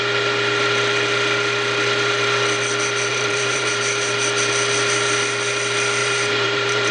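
Small wood lathe running with a steady motor whine while a hand-held parting tool cuts into the spinning wooden wheel hub to part it off.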